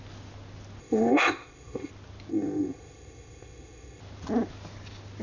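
Young Goldendoodle puppies calling out while they play-fight: a loud rising yelp about a second in, a lower, shorter call a second later, and a brief yip near the end.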